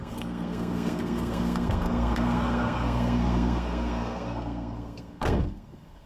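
Car door shut with a single loud slam about five and a half seconds in, after a few light clicks over a steady low hum.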